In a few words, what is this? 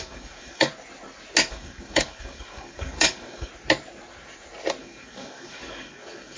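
carburettor linkage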